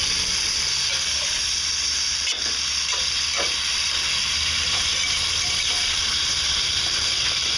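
Clams, oysters and onion sizzling in a stainless steel frying pan on a camping gas stove: a steady hiss, with one brief click a little under two and a half seconds in.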